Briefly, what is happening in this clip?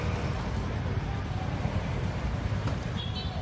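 Busy street-market ambience: motorbike and road traffic running steadily, with people talking in the background.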